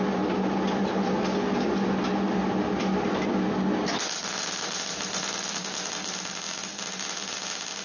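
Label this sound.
MIG welder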